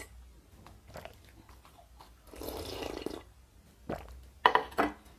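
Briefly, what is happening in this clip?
Close-up mouth sounds of a person finishing spicy noodle soup: sipping and slurping broth from the tipped bowl, swallowing and chewing, with short wet clicks and smacks.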